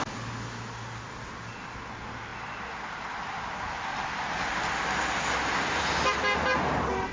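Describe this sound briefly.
A passing road-race bunch and its following cars on a wet road.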